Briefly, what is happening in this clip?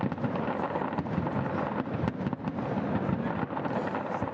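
Aerial fireworks bursting in quick succession: a dense, unbroken run of bangs and crackles.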